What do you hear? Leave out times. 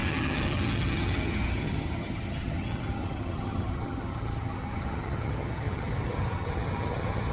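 Trucks and other vehicles passing close by one after another, their diesel engines running and tyres on asphalt, louder as each goes past.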